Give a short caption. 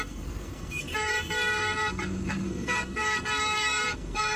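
Coach bus on the road, its engine and road noise running throughout.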